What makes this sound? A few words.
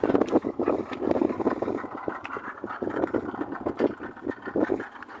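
water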